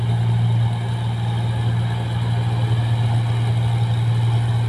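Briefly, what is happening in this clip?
New Holland 1545 combine harvester running steadily while harvesting rice: a loud, constant diesel engine drone with the hum of its working machinery.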